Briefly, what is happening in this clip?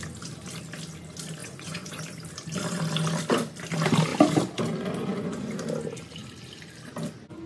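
Tap water running into a plastic basin in a stainless steel sink while leafy greens are swished and rinsed by hand.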